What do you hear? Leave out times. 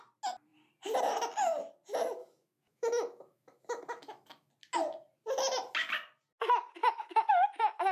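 A baby laughing in a long run of short, high-pitched bursts of giggles, broken by brief pauses.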